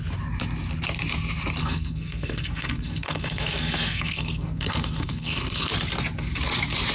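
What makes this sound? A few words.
banknotes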